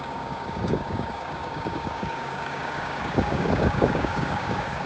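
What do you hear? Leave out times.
Hino Profia heavy truck's diesel engine idling steadily.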